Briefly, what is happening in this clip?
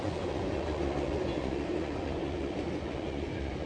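Freight cars of a Norfolk Southern train rolling past close by: a steady rumble of steel wheels on the rails.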